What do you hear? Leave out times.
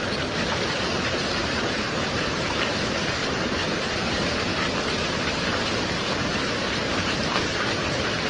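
Gentle rain falling steadily, an even hiss of many drops with an occasional slightly louder drop.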